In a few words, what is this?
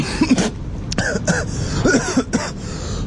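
cough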